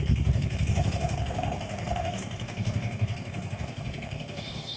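Motorcycle engine running close by, its exhaust beating rapidly in the first half-second as it passes. It gives way to a steadier mix of engine sound from motorcycles and an auto-rickshaw moving through flood water, with a thin high tone near the end.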